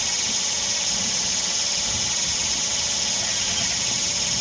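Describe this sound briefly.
A steady, high-pitched chorus of insects over summer pasture, with a low rumble that comes and goes.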